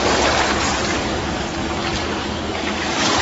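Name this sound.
ocean waves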